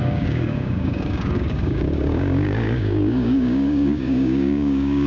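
Motocross dirt bike engine running on track, its pitch rising and falling as the throttle is worked on and off.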